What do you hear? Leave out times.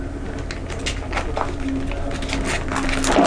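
Pages of a thick Bible being turned and rustled: a scatter of soft, papery flicks.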